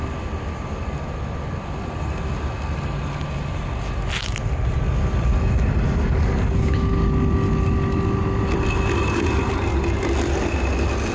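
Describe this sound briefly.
Robotic lawn mower running as it drives slowly through overgrown grass on its perimeter run.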